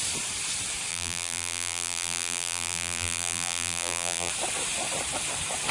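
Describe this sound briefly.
Slices of pork jowl and sausages sizzling on a hot stone slab over a campfire: a steady high hiss, with a few faint clicks from the chopsticks and the fire.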